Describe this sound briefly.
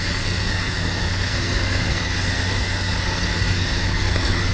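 Bayliner motorboat's engine running steadily at cruising speed, heard from on board, over a steady hiss of rushing water.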